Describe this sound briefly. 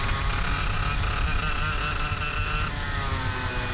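IAME two-stroke kart engine at full racing revs, heard onboard a Tonykart lapping a track.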